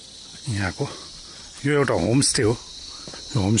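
A steady high-pitched insect chorus running throughout, with a person's voice breaking in for a few short phrases, the loudest about two seconds in and again near the end.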